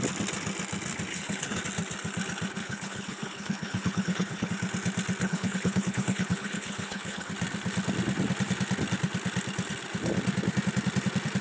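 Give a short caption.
Kawasaki riding-mower engine running on fuel vapor fed into its intake in place of a carburetor, firing steadily but getting louder and quieter in turn as the vapor feed valve is worked by hand.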